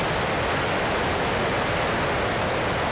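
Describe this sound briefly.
Wind rushing over a wing-mounted camera on a Sonex light aircraft in flight.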